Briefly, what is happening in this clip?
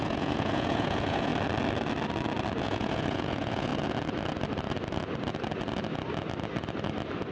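Fireworks finale: a rapid, continuous barrage of booms and crackles.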